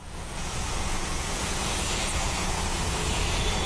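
Steady rain falling onto a puddle, an even hiss with a low rumble underneath, fading in at the very start.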